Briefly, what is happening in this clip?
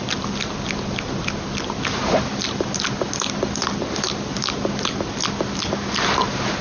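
Close-miked ASMR mouth sounds.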